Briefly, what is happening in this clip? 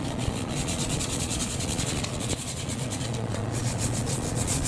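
A hand rubbing a strip of 3M Safety-Walk anti-slip tape down onto shower floor tile to press it flat.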